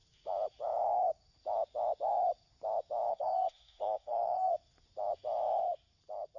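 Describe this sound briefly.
Spotted dove cooing.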